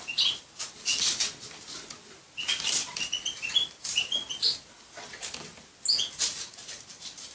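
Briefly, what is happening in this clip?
Small birds giving short, high chirps, scattered in ones and little runs of two or three, with sharp clicks among them from a small finch-like bird pecking at berries in a glass bowl.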